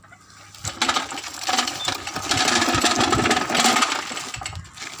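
Metal tyre-service cart rattling and clattering as it is wheeled over rough gravel, loudest in the middle and dying away as it comes to a stop.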